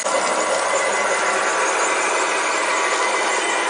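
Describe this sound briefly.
Garden-scale model trains running on outdoor track. First comes a high-pitched squeal.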